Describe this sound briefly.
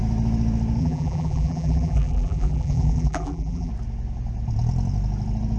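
Car engine running steadily at low revs, heard close up, while the car is towed on a strap through mud.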